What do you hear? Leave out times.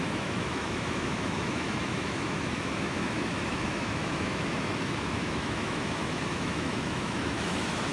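Steady rush of water churning out of a dam spillway, an even noise that does not change.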